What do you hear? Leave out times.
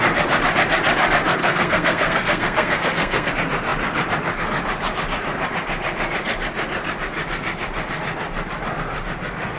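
Steam locomotives working hard on a steep climb with an express, pilot and banking engines together.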